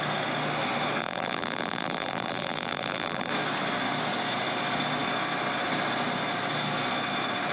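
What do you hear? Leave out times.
Shopsmith running as a lathe, its motor and drive giving a steady, even running sound with a high whine as it spins a stainless steel rod being polished.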